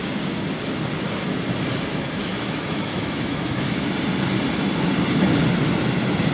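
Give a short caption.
Freight train of tank wagons rolling past at close range: a steady rumble of wheels on the rails that swells and eases, with occasional clicks and faint high-pitched ringing tones.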